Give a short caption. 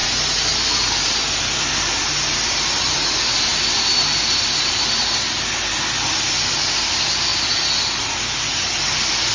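Single-side veneer beveling machine running steadily: a constant hum and hiss from its motors and grinding heads, with a faint high tone over it.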